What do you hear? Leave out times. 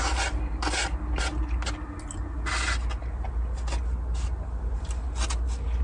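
Eating noises: a utensil scraping and rustling through food in a takeout container, in several short scratchy bursts over a low steady hum.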